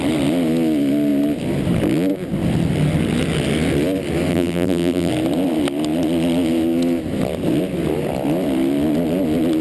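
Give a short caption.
Motocross race bike's engine, recorded on board, running hard with its pitch rising and falling over and over as the rider opens and closes the throttle, over a steady rush of wind and dirt noise.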